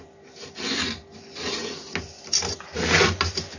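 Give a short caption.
A steel ruler and hands sliding and scraping across an MDF board as the ruler is repositioned for marking: about five rubbing strokes, the last the loudest.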